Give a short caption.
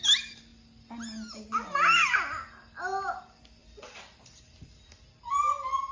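Young children's voices as they play.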